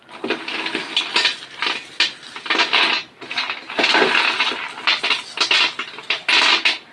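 Roasted peanuts rattling and scraping on a stainless steel tray as a hand rubs and stirs them to loosen their papery skins: a quick, uneven series of rustling, crackling strokes.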